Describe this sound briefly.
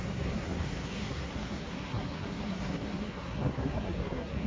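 Steady engine hum with wind and road noise from a vehicle on the move, and a few brief whooshes along the way.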